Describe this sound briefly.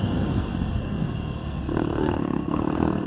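Yamaha YZ250F dirt bike's 250 cc four-stroke single-cylinder engine under way, revving up and dropping back repeatedly as the throttle is opened and shut.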